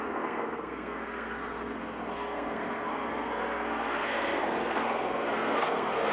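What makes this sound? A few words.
propeller aircraft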